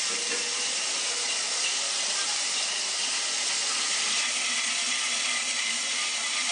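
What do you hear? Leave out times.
Horizontal metal-cutting band saw running, its blade cutting steadily through a steel pipe as the hydraulic feed lowers the saw head. The sound is a continuous metallic rasp over the motor's hum.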